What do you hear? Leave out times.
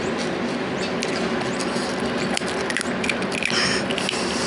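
Light clicks and taps of a spoon against a glass bowl of pani and of crisp puris being handled, with a louder double click late on, over a steady low hum.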